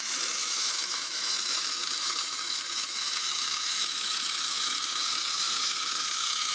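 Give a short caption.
Schylling Space Robot tin wind-up toy walking, its key-wound clockwork motor and spark mechanism running with a steady, dense mechanical whirring rattle.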